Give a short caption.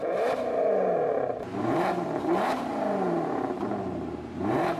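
Maserati GranTurismo MC's 4.7-litre V8 revved in quick throttle blips, the pitch of the exhaust rising and falling sharply, mostly in pairs.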